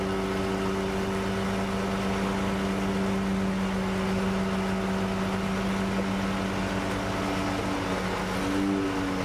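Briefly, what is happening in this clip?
Loaded dump truck's diesel engine running steadily under load.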